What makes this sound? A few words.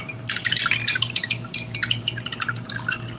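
paintbrush rinsing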